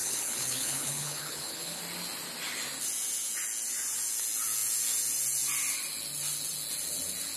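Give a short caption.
Electric tattoo machine buzzing steadily as its needle lines lettering into the skin of a forearm.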